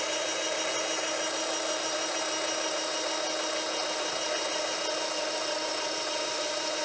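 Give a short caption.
Presto Professional SaladShooter electric slicer running steadily, its small motor whining as a potato is pushed through the cutting cone and shredded.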